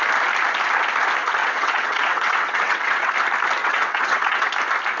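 Audience applauding steadily: many hands clapping at once in a lecture hall.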